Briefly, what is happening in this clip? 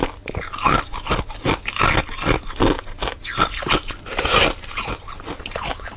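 Soft freezer frost being bitten and chewed: a dense, irregular run of crunches and crackles.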